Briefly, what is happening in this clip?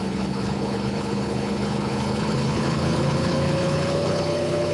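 Yamaha MT-10's crossplane inline-four engine running under way, its pitch rising and falling slowly with the throttle.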